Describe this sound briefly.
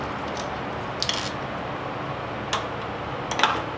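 About five sharp clicks and knocks from hands handling the distributor on a Honda D16 engine bay as it is worked off for an O-ring change.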